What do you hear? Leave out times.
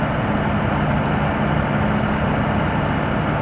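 Heavy truck engine idling steadily.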